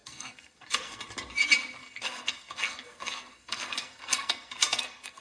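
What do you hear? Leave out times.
Rusty nut being twisted off the threaded centre rod on the lid of a Northwestern Model 60 vending machine's globe.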